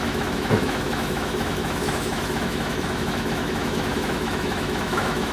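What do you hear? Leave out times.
A front loader's engine idling steadily, with a few sharp knocks of heavy pine slabs being shifted onto a steel-framed cart.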